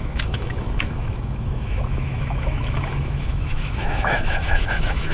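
Baitcasting reel giving a single sharp click about half a second in as it is worked after a cast, then quiet creek-side ambience with a short run of high chirps near the end.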